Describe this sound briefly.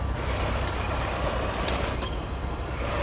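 A 1:10-scale RC rock crawler's electric drivetrain running in two swells as it works through a muddy creek bed.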